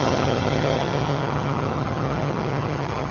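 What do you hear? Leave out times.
Road traffic.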